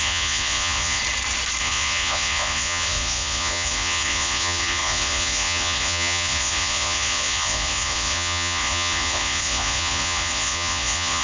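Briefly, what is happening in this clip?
Beef steaks sizzling steadily in a hot ridged grill pan, with a few sharp clicks and pops scattered through.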